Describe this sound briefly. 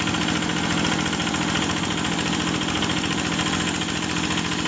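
Yanmar single-cylinder diesel engine of a two-wheel hand tractor running steadily under load as it works wet, soft paddy soil.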